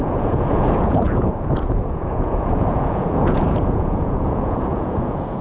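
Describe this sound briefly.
Whitewater rushing and splashing around a kayak running a rapid, heard close up from a camera on the boat.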